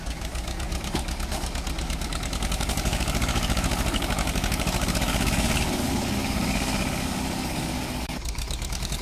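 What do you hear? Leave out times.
Old Escorts tractor's diesel engine running hard as it pulls a trolley loaded with sand.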